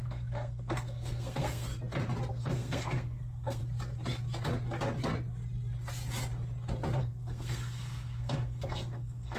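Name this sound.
objects handled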